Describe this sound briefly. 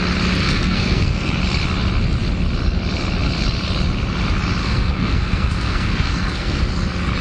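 John Deere 7810 tractor's six-cylinder diesel running steadily under load while pulling a 6 m spring-tine cultivator through the soil.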